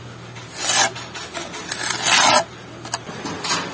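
Steel pointing trowel scraping wet mortar along the joints of solid concrete blocks: a short rasping stroke about a second in, a longer and louder one midway, a light click and a shorter stroke near the end.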